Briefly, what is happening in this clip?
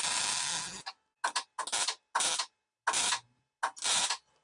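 MIG welder tack-welding stainless steel: about fifteen short bursts of arc crackle in quick succession.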